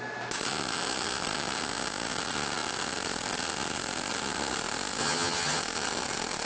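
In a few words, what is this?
MIG welder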